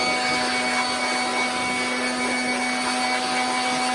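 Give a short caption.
Corded handheld electric blower switched on and spinning up to a steady high whine over a rush of air, blowing dust out of an opened electric lawn mower's motor.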